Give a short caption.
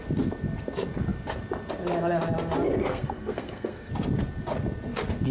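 Voices over light footsteps on stone paving.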